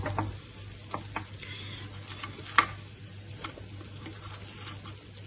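A kitchen knife clicking and scraping against a non-stick appe pan as dal appe are prised loose and flipped one by one: a scatter of small ticks and knocks, with one sharper click about two and a half seconds in.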